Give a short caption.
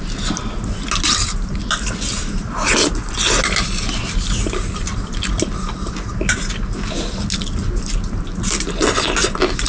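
Someone eating a meal of rice and dal: chewing, with scattered light clicks and clinks of a plate.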